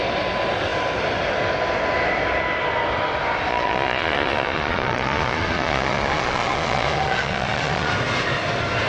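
Boeing 777-300's twin jet engines at takeoff power as it accelerates down the runway toward lift-off: a steady loud roar with a high whine that drops a little in pitch in the second half.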